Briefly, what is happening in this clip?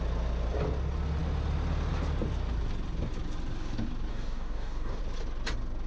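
Caterpillar 426 backhoe loader's diesel engine running, heard from inside its cab as the machine drives off, with the engine speed rising and falling with the throttle.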